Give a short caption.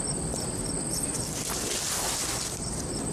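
Crickets chirping.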